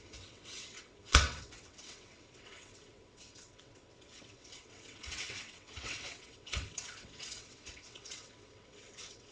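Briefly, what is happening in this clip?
Chef's knife slicing raw beef on a wooden cutting board: quiet, intermittent cutting and handling strokes.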